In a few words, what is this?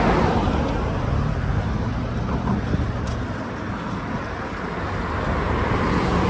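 road traffic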